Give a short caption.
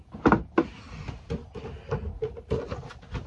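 Windowed cardboard Funko Pop boxes being slid and set onto a shelf by hand: a few knocks and scrapes.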